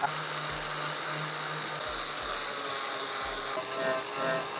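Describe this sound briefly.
Electric angle grinder with a sanding disc, grinding old paint off an aluminium boat hull.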